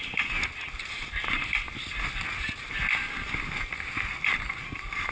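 Skis sliding uphill over snow with poles planting, a rhythmic swish-and-crunch stride about every one and a half seconds.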